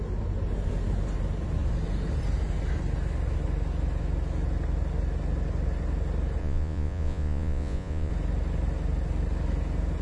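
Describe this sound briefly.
Inside the cabin of a 1995 New Flyer D40LF bus: its Detroit Diesel Series 50 engine and Allison transmission give a steady low rumble.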